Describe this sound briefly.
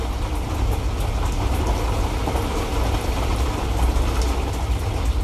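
Light rain falling, a steady patter of many small drops over a low rumble.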